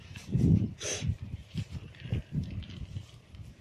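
Wind buffeting the phone's microphone in uneven low gusts, with a few faint knocks between them.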